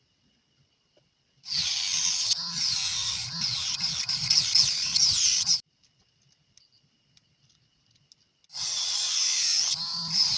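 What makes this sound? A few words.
rotary tool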